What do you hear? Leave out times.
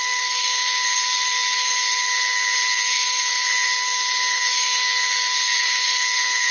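TOS milling machine running, its sound sped up tenfold into a faint, steady high-pitched whine.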